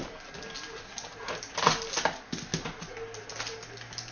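Cardboard trading-card box and a plastic graded-card holder being handled, with a few sharp clicks and taps as the inner lid is lifted and the card is taken out.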